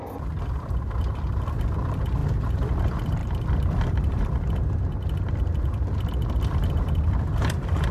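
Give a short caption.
Road and engine noise heard from inside a moving car.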